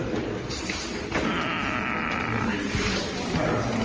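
A cat making quiet sounds as it is stroked by hand.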